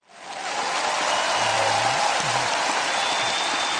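A large congregation applauding. The applause fades in over the first half second and then holds steady, with a voice briefly heard among it.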